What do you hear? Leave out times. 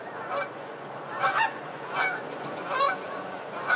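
A flock of geese honking, many calls overlapping throughout.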